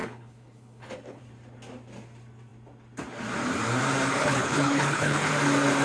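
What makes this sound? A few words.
blender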